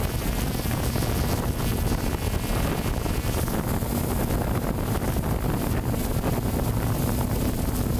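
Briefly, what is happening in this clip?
DJI F550 hexacopter's electric motors and propellers droning steadily, heard up close from the GoPro mounted on it, with heavy wind buffeting on the microphone.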